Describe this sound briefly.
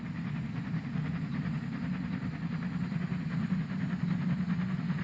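Chrzanow Ferrum 0-6-0T steam tank locomotive hauling a passenger train past at a distance: a steady rumble of the engine working and the coaches running on the rails.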